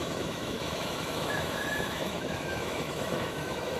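Kubota DC-60 combine harvester's diesel engine running steadily under load as the machine climbs on its tracks up a high bank onto the road.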